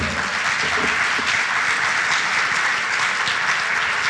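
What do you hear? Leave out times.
Audience applause in a conference hall.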